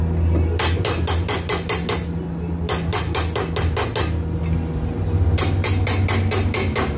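Three quick runs of sharp hammer taps on steel, about six taps a second, each run lasting a second or so. A low steady hum sits underneath and drops away near the end.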